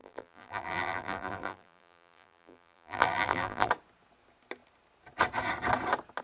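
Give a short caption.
A fret-crowning file worked back and forth over a guitar's metal frets, reshaping them after levelling.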